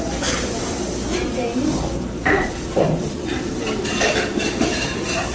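Dishes and cutlery clinking and clattering as they are handled and cleared away, with a few sharp knocks about half a second, two and a half and three seconds in and lighter clicks after.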